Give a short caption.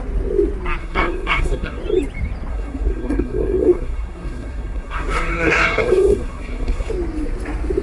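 A flock of pigeons cooing, many short throaty coos overlapping and repeating.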